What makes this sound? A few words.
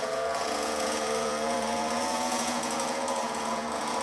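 dirt bike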